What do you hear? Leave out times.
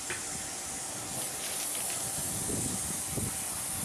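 Airless paint sprayer on a pole extension spraying paint onto siding.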